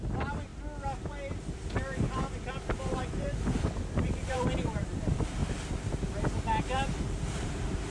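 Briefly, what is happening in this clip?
Wind buffeting the microphone of a 2011 Rinker 276 bowrider running at cruise over choppy water, with its 8.2L MerCruiser sterndrive engine as a steady hum underneath.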